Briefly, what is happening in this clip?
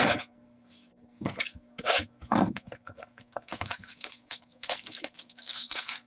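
Plastic shrink wrap crinkling and tearing as it is stripped off a trading-card box.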